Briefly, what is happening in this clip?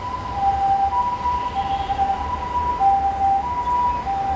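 Two-tone emergency-vehicle siren.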